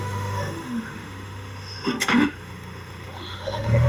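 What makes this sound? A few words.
backhoe loader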